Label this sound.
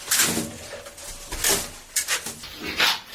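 screed spreading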